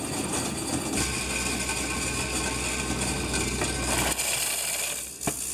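Coins clattering through a self-service coin-counting machine as it sorts and counts them, over a motor hum. The machine stops about four seconds in as the coins run low, and a single sharp click follows about a second later.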